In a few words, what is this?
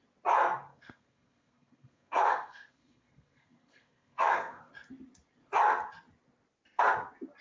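dog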